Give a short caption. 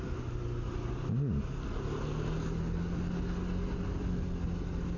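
Yamaha Majesty S scooter's single-cylinder engine running steadily while riding, with road and wind noise over it.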